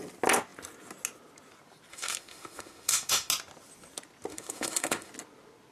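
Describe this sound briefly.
Antique French aluminium handcuffs being handled: scattered sharp metallic clicks and clinks from the cuffs and their chain links.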